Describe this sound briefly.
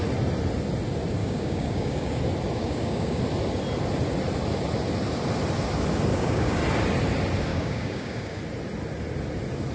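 Ocean surf breaking and washing up a sandy beach.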